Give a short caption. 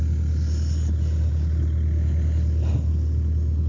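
Bobcat 331 compact excavator's diesel engine running steadily, a constant low drone, with a few faint clicks over it.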